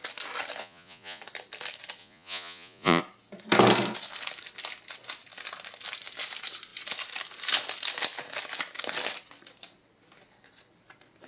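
Foil wrapper of a Match Attax trading-card booster pack crinkling as it is cut open with scissors and the cards are worked out of it, with two louder rustles about three and four seconds in.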